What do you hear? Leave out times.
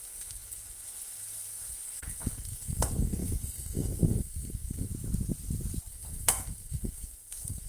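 Shallots and green chillies sizzling in oil in an aluminium kadai, with utensil clicks and scrapes against the pan.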